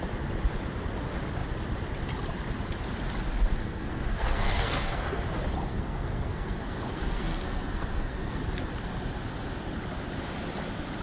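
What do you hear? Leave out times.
Wind buffeting the microphone over a steady rush of moving water.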